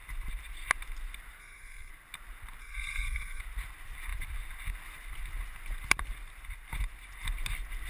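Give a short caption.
Mountain bike riding fast down a forest trail, heard from a handlebar-mounted camera: wind rushing over the microphone and tyres running over the dirt and gravel, with the bike rattling and a few sharp knocks as it hits bumps and roots.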